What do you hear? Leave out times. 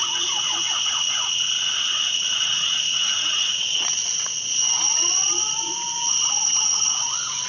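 A chorus of insects in the forest rings steadily and high.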